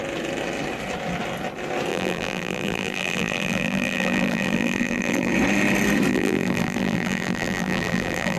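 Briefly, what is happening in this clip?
OO gauge model steam locomotive and its coaches running along the track.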